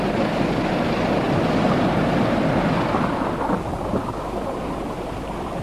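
Sea waves and wind at the water's surface: a steady rushing noise.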